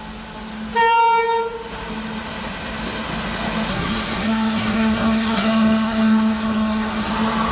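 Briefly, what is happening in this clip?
Diesel freight locomotives hauling hopper wagons through a station.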